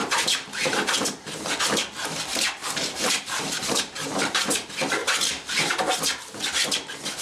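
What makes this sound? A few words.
hand plane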